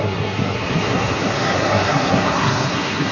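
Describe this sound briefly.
Izuhakone Railway Sunzu Line electric train passing over a level crossing, its wheels clattering over the rail joints.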